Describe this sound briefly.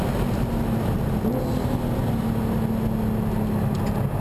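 Nissan GT-R's twin-turbo engine heard from inside the cabin at track speed, over road and wind noise.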